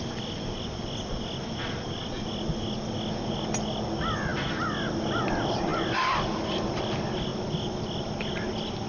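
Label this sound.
cricket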